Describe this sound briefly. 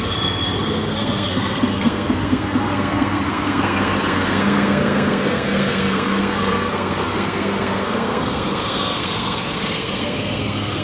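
SANY SY240 crawler excavator's diesel engine running steadily under load while the machine moves and swings.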